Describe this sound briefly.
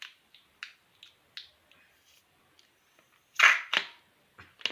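Handling noise from a long latex modelling balloon: a scattered series of short, sharp rubbery squeaks and taps as it is gripped, flexed and stretched.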